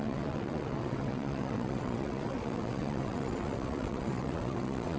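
Kyushu Shinkansen train standing at the platform, giving off a steady mechanical rumble and hum.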